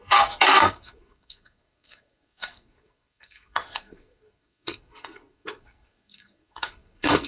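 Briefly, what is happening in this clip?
A person chewing mouthfuls of pancit noodles and crispy scrambled egg close to the microphone, in short irregular bursts with silent gaps between, with a metal spoon and fork clinking and scraping in the pan.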